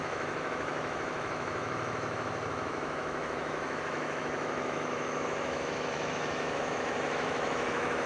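Tata six-cylinder diesel engine of an 82 kVA open-frame generator set running steadily.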